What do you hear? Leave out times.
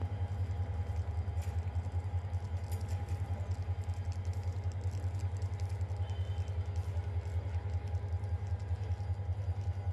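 Hyundai Rotem diesel-electric locomotive's engine running with a steady low rumble while shunting a freight train.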